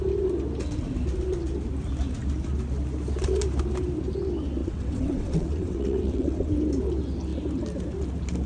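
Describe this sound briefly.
Several pigeons cooing over and over in a low, warbling rumble, with a few sharp clicks among the calls.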